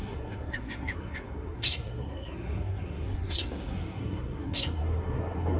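Short, sharp bird chirps: a few faint high peeps about half a second in, then three louder chirps spaced a second or more apart, over a low steady rumble.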